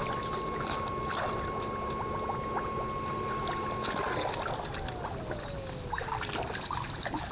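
Electric fishing shocker (setrum) whining at a steady high pitch. After a click about three and a half seconds in, the whine slides down in pitch and fades away. Light splashing of water runs throughout.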